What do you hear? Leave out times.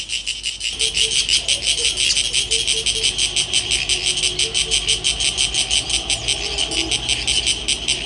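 Sulphogaeana cicada calling.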